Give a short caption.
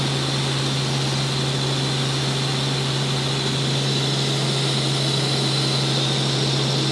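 Light helicopter in cruise flight heard from inside the cabin: a steady low hum under an even rush of engine, rotor and wind noise, unchanging throughout.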